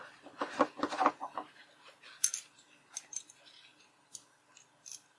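Handling noise of a freshly hobbed steel bolt being wiped with a paper towel. A quick run of rubbing strokes comes first, then scattered light metallic clicks with faint paper rustling.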